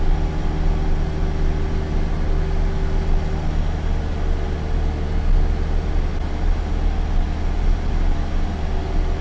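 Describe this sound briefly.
Steady drone of a single-engine light aircraft's piston engine and propeller in flight, heard from inside the cabin.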